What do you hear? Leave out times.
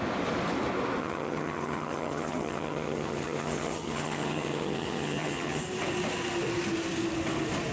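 Meitetsu 2000 series μSKY electric train running past at close range, its wheels clattering over the rails and points.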